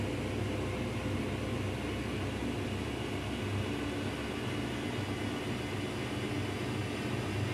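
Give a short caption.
Daewoo DWD-FT1013 front-loading washing machine spinning an unbalanced load in test mode, the drum speeding up from roughly 300 to 500 rpm.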